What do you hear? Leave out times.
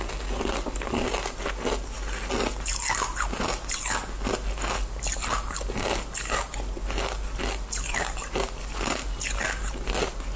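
Close-up crunching and chewing of matcha-coated ice: a dense, continuous run of crisp bites and crunches as the ice is broken between the teeth, with a low steady hum underneath.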